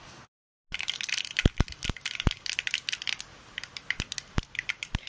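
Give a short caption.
Hot oil in a pan crackling and popping.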